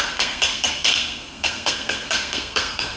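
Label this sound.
metal pick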